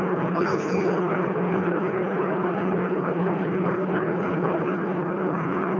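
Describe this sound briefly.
Soundtrack of phone footage of Iron Dome interceptions in the night sky: a loud, steady rumbling din with no distinct blasts, heard through a webinar's screen-shared audio.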